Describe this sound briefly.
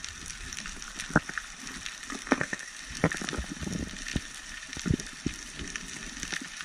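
Underwater crackling: a steady fizz of faint clicks with louder sharp clicks and soft low knocks at irregular moments.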